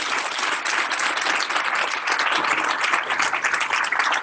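Audience applauding, a large room of people clapping steadily at the close of a talk.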